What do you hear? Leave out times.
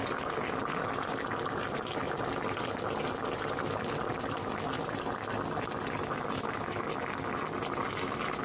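A pot of paksiw na pompano, fish in rice wine vinegar and oil, simmering: a steady bubbling with many small pops.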